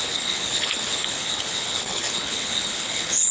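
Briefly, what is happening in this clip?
Tropical rainforest insect chorus.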